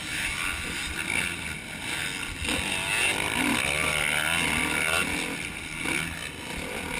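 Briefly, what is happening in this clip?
Motocross dirt bike engine at race pace, revving up and backing off again and again as the rider works the throttle and gears, under a steady rush of wind on the helmet-mounted camera.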